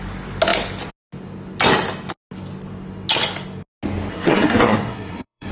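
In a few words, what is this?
plastic parts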